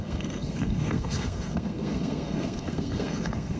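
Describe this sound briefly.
Spinning reel and tackle being worked.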